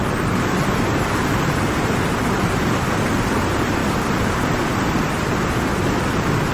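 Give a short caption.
A large waterfall's steady rush of falling water, an even noise that does not change.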